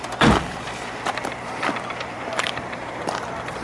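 Boot lid of an Audi A3 convertible shut with a single thud about half a second in, followed by a low background with a few light clicks.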